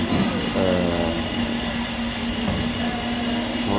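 Steady mechanical hum with a constant low tone from background machinery, running evenly throughout. A man's short hesitant 'euh' comes about a second in.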